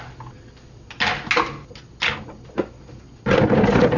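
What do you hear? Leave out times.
Water running from a tap in two spells.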